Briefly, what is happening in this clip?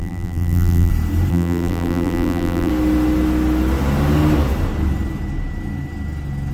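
1982 Mazda RX-7's 12A twin-rotor rotary engine running just after a cold start without choke, after sitting for over 24 hours.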